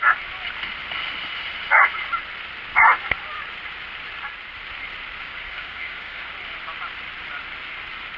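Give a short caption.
Waterfowl honking.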